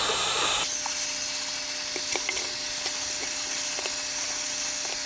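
Heat gun blowing hot air steadily with a hum, softening 3D-printed supports for removal; a few faint ticks about halfway through.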